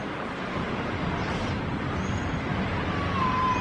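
Road traffic noise, a steady rumble and hiss of passing vehicles that swells slightly, with a faint whine sliding down in pitch near the end.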